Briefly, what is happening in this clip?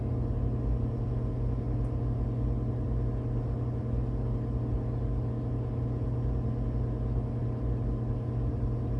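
Steady low hum of room tone, unchanging throughout, with several faint steady tones above it.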